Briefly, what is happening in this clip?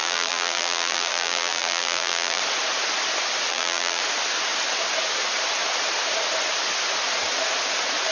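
Underwater swimming-pool sound picked up by a submerged camera: a steady, even hiss of water with a faint steady hum.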